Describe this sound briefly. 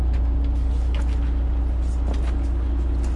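An engine running steadily: a loud, even low drone with a steady hum, with scattered light clicks and knocks over it.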